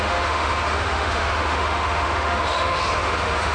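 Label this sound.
diesel locomotive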